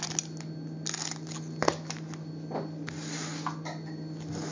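Foil trading-card packs rustling and tearing as they are handled and opened, in a series of short crackly rustles with a sharp click about one and a half seconds in.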